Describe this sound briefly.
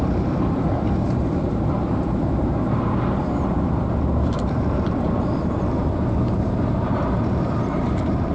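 Steady low rumble of road traffic.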